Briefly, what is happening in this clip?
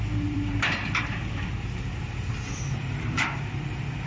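Excavator's diesel engine running steadily under load while it digs and loads soil.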